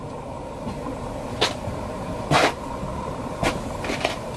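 Steady low hum with four sharp knocks roughly a second apart; the second knock is the loudest.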